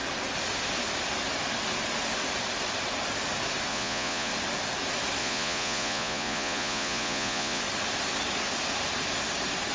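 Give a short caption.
Steady rushing of a waterfall and mountain stream, a constant even hiss of falling water.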